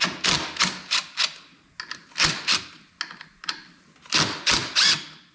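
Cordless power driver with a 10 mm socket backing out the four clutch spring bolts on a Honda ATC 250es engine. It runs in short spurts, making a string of sharp clicks with a few louder rattling bursts.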